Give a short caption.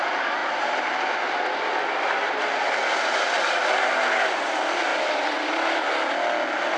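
A pack of dirt-track modified race cars racing under power, their engines blending into one continuous, steady drone that swells slightly as the cars come nearer.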